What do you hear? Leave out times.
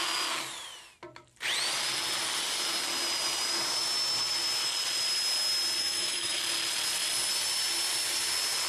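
Electric drill boring a hole through a limestone step tread. The motor whines steadily as the bit grinds into the stone. It winds down and starts again several times.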